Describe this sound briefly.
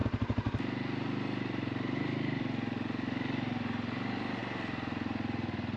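CFMoto four-wheeler (ATV) engine running steadily as it tows a log-weighted wooden pallet drag along a dirt trail.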